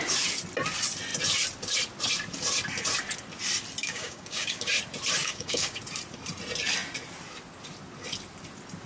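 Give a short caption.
A hand mixing food in a metal bowl.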